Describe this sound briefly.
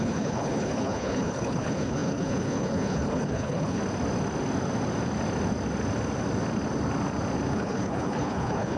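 Steady rain falling, a loud even hiss of drops on the water and on nearby surfaces.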